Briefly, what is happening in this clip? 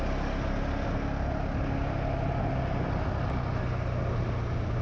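KTM Duke 690's single-cylinder engine running steadily while riding.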